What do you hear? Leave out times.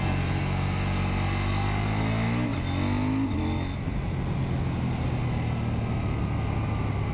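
KTM 790 Duke's 799 cc parallel-twin engine running under way, its pitch rising and falling as the rider rolls on and off the throttle through the bends.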